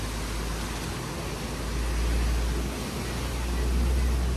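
Safari ride truck driving along: a steady low engine and road rumble that swells louder twice.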